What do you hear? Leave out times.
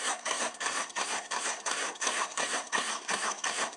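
Vintage metal-working lathe turning a wooden bowl blank, the tool-post cutter scraping wood away in a fast, even rhythm.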